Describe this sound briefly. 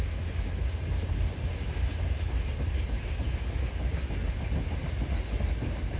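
A freight train of open coal wagons rolling past, a steady, unbroken rumble of steel wheels on rail.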